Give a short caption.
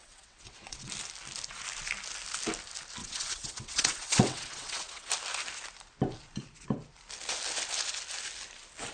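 Thin clear plastic wrapping crinkling and rustling as it is pulled off frozen baguettes by gloved hands, with a few sharper knocks in between.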